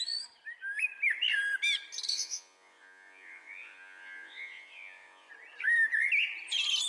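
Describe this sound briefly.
Male common (Eurasian) blackbird singing.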